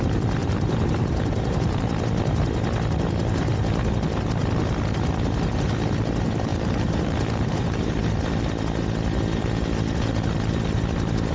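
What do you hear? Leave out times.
Helicopter in flight: steady, unbroken rotor and engine noise centred on a low hum, heard close up from a camera mounted on the outside of the aircraft.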